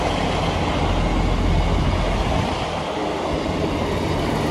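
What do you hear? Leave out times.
Two coupled Class 158 diesel multiple units passing close by: underfloor diesel engines droning over the rumble of wheels on rail.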